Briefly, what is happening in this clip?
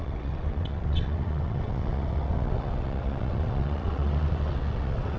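Motorcycle engine running as the bike pulls away and rides on, with steady wind and road noise rushing over a helmet-mounted microphone.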